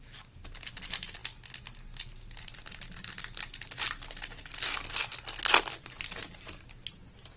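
Crinkling and tearing of a foil trading-card pack wrapper as a pack of football cards is opened, then the cards are handled.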